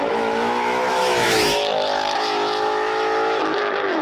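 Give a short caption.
Sports car accelerating hard past, its engine revving up through the gears.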